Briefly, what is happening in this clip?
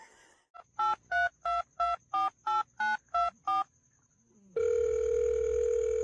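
Touch-tone telephone keypad beeps.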